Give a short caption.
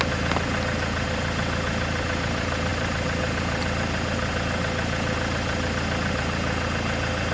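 Vehicle engines running at night.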